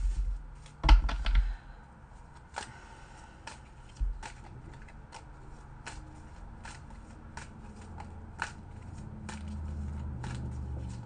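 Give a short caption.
A deck of tarot cards being shuffled by hand.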